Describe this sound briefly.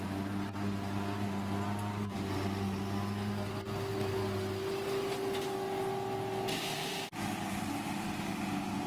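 Heavy diesel farm machinery, tractors and a forage harvester working at silage, running steadily under load.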